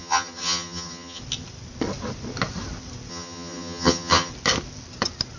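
Handling noise: a scattering of sharp taps and clicks of small hard objects, with the loudest three coming close together about three and a half to four and a half seconds in.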